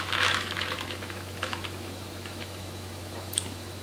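Ice cubes clinking against the sides of a jar as an iced coffee is stirred with a plastic straw. A quick run of light clicks over the first two seconds or so thins out, with a single click near the end.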